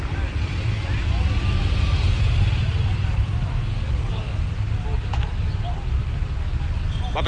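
Steady low rumble of road traffic, with cars and a pickup truck driving slowly past close by. A man's voice starts near the end.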